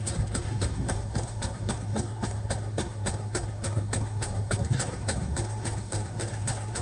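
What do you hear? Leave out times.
Arrow C-96 single-cylinder gas engine running steadily, driving a National 160 oil-well pumping unit: a quick, even beat of firing knocks over a low hum.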